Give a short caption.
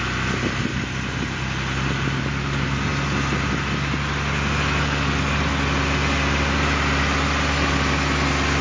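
A Fendt tractor's diesel engine running at a steady pitch.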